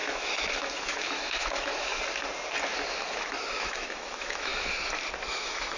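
Footsteps on a concrete walkway, with light scuffs and taps at an irregular walking pace over a faint steady hiss.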